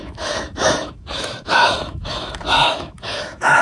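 Heavy, rapid breathing of a man running uphill, hard breaths coming about twice a second.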